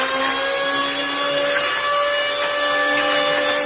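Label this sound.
plastering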